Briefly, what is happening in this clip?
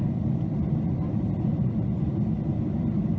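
Airliner cabin noise in cruise flight: a steady, even low rumble of jet engines and rushing airflow heard from inside the cabin.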